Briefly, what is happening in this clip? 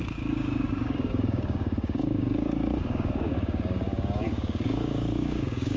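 Dirt bike engine running while riding along a trail, its pitch rising and falling with throttle and gear changes.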